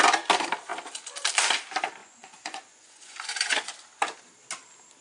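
Dry wooden logs and branches knocking and clattering against each other as they are picked up and stacked into a pile for a fire. The loudest clatter is right at the start, followed by several more bursts of knocks over the next few seconds.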